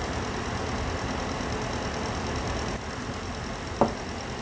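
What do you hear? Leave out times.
A few sharp clicks and two short high beeps.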